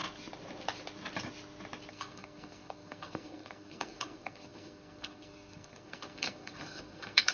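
Small, faint clicks and ticks of a screwdriver turning a terminal screw on a double electrical socket, tightening down the live wire. The clicks come sparsely at first, then in a quicker, louder cluster near the end.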